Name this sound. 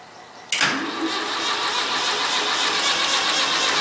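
tractor engine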